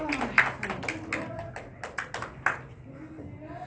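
Indistinct talking in a hall, with a few scattered hand claps.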